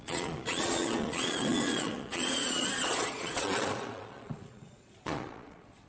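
Cordless impact driver running in several short bursts against a metal door frame, its motor whining up to speed at the start of each burst. A single sharp knock follows about five seconds in.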